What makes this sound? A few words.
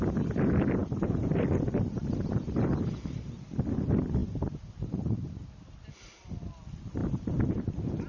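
microphone noise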